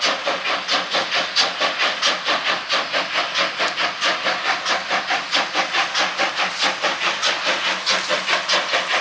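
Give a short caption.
Steam locomotive working a long freight train.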